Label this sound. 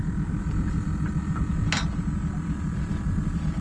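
cast net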